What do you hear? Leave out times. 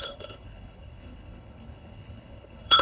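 Metal teaspoon clinking against a small glass bowl while scooping sprinkles.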